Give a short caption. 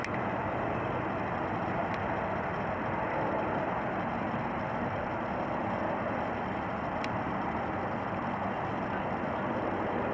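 Steady jet roar of an Airbus A330-243's Rolls-Royce Trent 700 engines on approach with the landing gear down, fading slowly as the airliner moves away.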